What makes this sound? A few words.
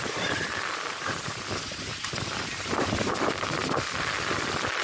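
voices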